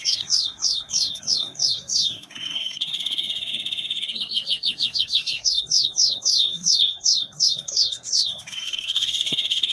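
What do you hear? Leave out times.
Domestic canary singing.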